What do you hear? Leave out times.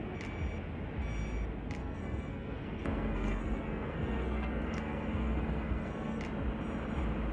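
Heavy road-construction machinery running: the diesel engines of road rollers and a motor grader rumble, with reversing alarms beeping in steady repeating patterns.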